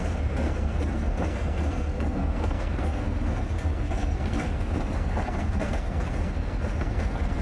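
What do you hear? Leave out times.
A diesel freight train passing close by: several diesel locomotives run with a deep, steady rumble while the wheels of the hopper cars click continuously over the rail joints.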